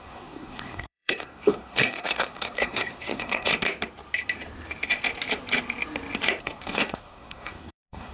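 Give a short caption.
A marker pen scratching in quick, irregular strokes as it is drawn along the edge of a spirit level over rough masonry.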